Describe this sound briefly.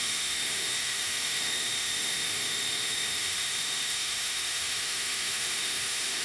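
Electric pressure washer running and spraying a jet of water onto an air conditioner's evaporator coil.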